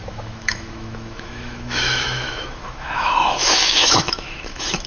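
A man slurping a forkful of spicy ramen noodles: one loud, noisy slurp at about three to three and a half seconds in. There is a light click of the fork on the bowl about half a second in and a few more clicks near the end.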